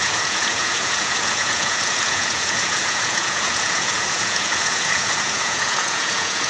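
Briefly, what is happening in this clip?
A steady, even watery hiss with no breaks or sudden sounds.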